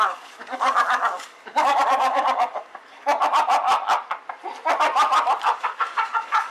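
A man making rapid, pulsed clucking noises like a chicken, in about five bursts of a second or so each.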